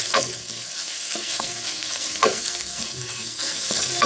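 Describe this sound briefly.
Red curry paste frying in hot oil in a wok.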